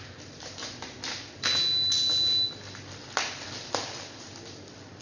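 Clear plastic packaging crinkling and crackling as a utility knife slits it open and the wrapping is pulled apart. There is a loud tearing stretch lasting about a second, some two seconds in, and sharp crackles follow.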